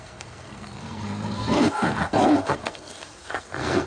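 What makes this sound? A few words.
tiger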